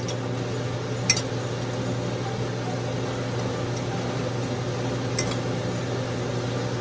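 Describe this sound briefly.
Metal utensils clinking a few times against a ceramic bowl as cooked potatoes and vegetables are mixed and mashed, over a steady low hum.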